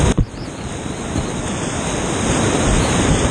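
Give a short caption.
Whitewater rapids rushing steadily, heard close up from a kayak running the rapid.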